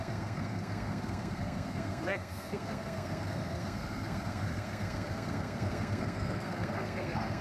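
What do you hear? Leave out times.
Claas Lexion 560 combine harvester's engine running steadily, a constant loud machine noise with a low hum that barely changes in pitch or level.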